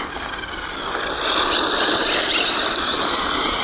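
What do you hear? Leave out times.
ZD Racing 08425 1/8-scale RC buggy's brushless electric motor and gear drivetrain whining as it drives over rough ground.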